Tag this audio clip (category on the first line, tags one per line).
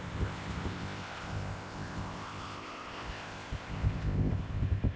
Sound effects > Vehicles
car
outside